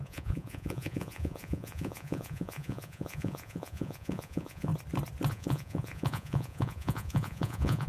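MSR fuel bottle's hand pump being worked, the plunger stroked in and out to pressurise the bottle before priming the stove: a quick, steady run of clicks and knocks, several a second.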